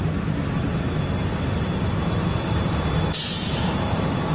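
Bus engine running with a steady low rumble, and a short, sharp hiss of released air from a bus's air brakes about three seconds in.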